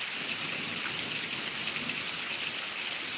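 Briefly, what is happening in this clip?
Steady rain falling during a thunderstorm.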